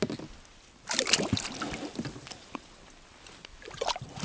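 Handling noises in a small boat: scattered knocks and clicks, with a louder rustling, swishing burst about a second in.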